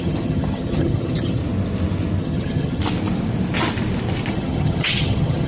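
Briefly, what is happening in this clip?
A few irregular light scuffs and crunches, as of footsteps on a gravel and stone-slab path, over a steady low background hiss.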